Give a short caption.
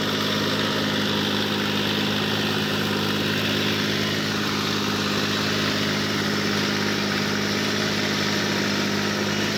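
New Holland 3630 tractor's three-cylinder diesel engine running steadily under load, driving a Jagatjit Super Seeder Combo whose rotary blades churn through dry crop stubble.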